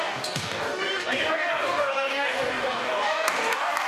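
Live game sound of a basketball game in a gym: a ball bouncing and sneakers squeaking on the hardwood court over the voices of the crowd. A burst of squeaks comes about a second in.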